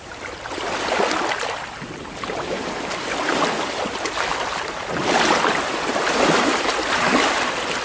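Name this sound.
sea waves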